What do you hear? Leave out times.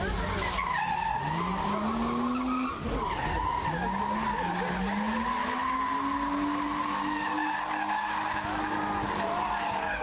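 Drift car sliding with its tyres squealing in a long, steady screech while the engine revs up in repeated rising pulls.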